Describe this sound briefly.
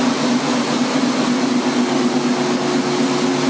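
Large inline multi-cylinder gas engine of a 200 kW gasification power plant's generator set, running steadily under its own power. It makes a loud, even drone.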